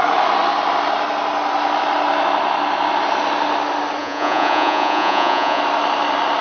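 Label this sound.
RC truck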